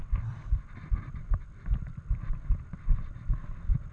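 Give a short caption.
Dense, irregular low thumping and rubbing from a body-worn action camera jostled by its wearer's steps, with footsteps underneath.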